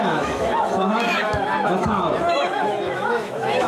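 Many overlapping voices of players and spectators calling out and chattering during a volleyball rally.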